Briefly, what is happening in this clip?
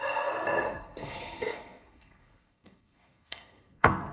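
Kitchenware handled on a stainless steel worktop: salad leaves tossed by hand in a steel mixing bowl, a plate set down, and a fork working in a small metal bowl. It comes as a string of separate clinks and knocks with rustling scrapes between them.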